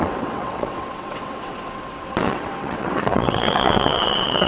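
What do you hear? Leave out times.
Aerial fireworks bursting with sharp bangs and a dense run of pops.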